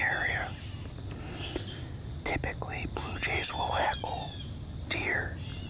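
Blue jays calling in harsh bursts: a group at the start, a longer run about two and a half to three and a half seconds in, and another short call near the end. A steady high insect drone runs underneath.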